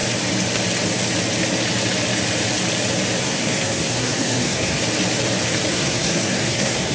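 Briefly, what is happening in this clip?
Elk testicle sizzling in oil in a frying pan.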